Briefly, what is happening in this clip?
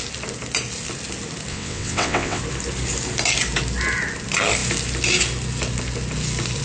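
Sliced onions sizzling in hot oil in an earthenware clay pot.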